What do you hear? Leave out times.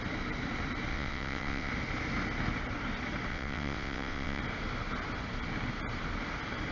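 Motorcycle riding at city speed: a steady rush of wind over the bike-mounted microphone mixed with engine and road noise.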